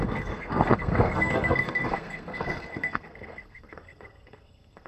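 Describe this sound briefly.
Mountain bike descending a dry dirt trail: tyres crunching over dirt and stones, with the bike's chain and frame rattling.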